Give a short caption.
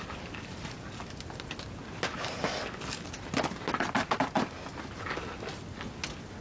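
Small campfire crackling in a stone fire ring.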